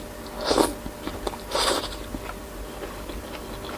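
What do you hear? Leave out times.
Close-miked eating with the fingers: chewing and wet mouth sounds of rice and pork belly, with scattered small clicks and a dull knock on the wooden board.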